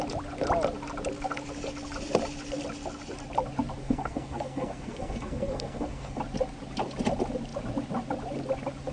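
Small fishing boat under way at trolling speed: a steady motor hum that shifts to a lower hum about three seconds in, with water lapping and knocking against the aluminum hull.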